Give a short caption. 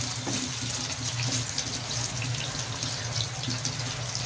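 Bitter gourd pieces sizzling in hot oil in an aluminium karahi, a steady hiss with small crackles, stirred now and then with a wooden spatula. A low steady hum runs underneath.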